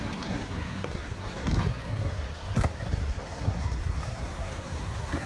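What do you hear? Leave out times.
Water rushing and splashing past the hull and outrigger float of a sailing canoe under way, with wind buffeting the microphone. A few sharp knocks come through at intervals.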